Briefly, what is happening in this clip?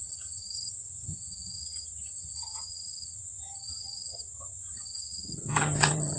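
Insects droning steadily at a high pitch.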